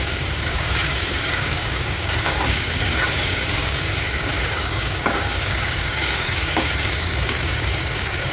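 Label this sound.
frying food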